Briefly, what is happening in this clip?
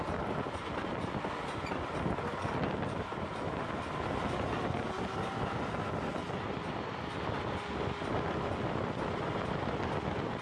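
Steady rush of wind over the microphone with road noise from riding an electric scooter.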